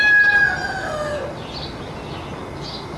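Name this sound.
rooster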